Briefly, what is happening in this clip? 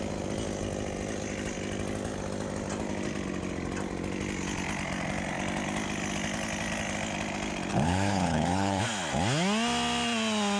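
Two-stroke chainsaw revved several times, its pitch rising and falling with each blip of the throttle, running more slowly in between.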